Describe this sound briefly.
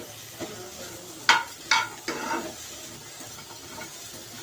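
Food sizzling in a nonstick frying pan while a spoon stirs it, with about a dozen sharp clacks of the spoon against the pan.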